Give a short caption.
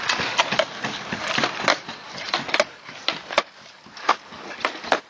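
Skateboard ollies done over and over on asphalt.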